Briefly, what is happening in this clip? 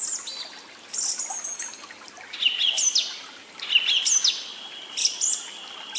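Songbirds chirping and singing.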